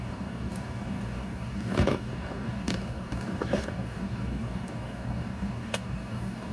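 Plastic paint squeeze bottles handled on the work table: a sharp knock about two seconds in, two lighter knocks soon after and a small click later, over a steady low hum.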